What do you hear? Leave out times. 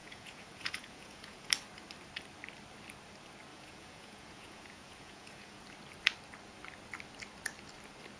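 Ragdoll cat crunching dry kibble: irregular runs of crisp crunches and clicks as it chews.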